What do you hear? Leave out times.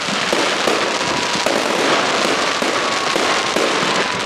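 Fireworks display.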